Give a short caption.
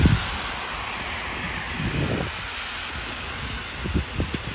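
Cars passing on a wet, slushy street.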